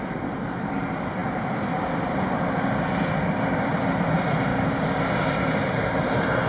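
A pair of DB class 189 electric locomotives running coupled as they approach and pass. There is a steady electrical hum with wheel-on-rail rumble, growing gradually louder.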